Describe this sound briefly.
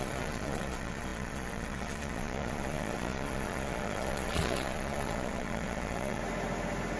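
John Deere compact tractor's diesel engine running steadily while it powers a backhoe attachment digging in a muddy trench.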